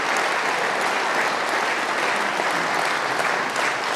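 An audience applauding, a steady dense patter of many hands clapping.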